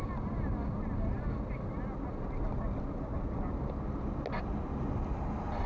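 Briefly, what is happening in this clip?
Steady low rumble of a car driving at road speed, heard from inside the cabin: tyre and engine noise.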